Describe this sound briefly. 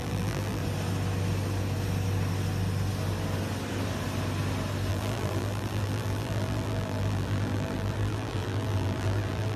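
QD-600S copper wire granulator line running: a loud, steady mechanical noise with a strong low hum.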